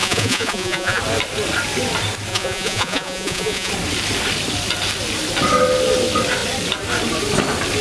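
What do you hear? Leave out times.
Food sizzling and frying in a large paella pan, with irregular clicks and scrapes of a utensil stirring it.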